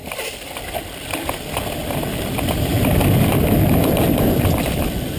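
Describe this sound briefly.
Mountain bike rolling fast downhill over a dirt trail and a bridge, with tyre rumble, small rattles and wind buffeting the bike-mounted camera's microphone.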